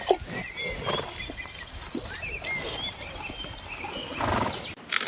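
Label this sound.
horse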